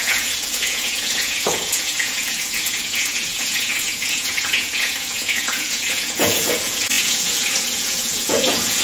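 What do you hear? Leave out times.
Besan-coated brinjal slices sizzling as they fry in hot mustard oil in a kadhai.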